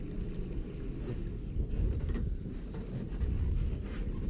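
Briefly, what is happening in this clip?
Small outboard motor running steadily at low trolling speed, with wind buffeting the microphone.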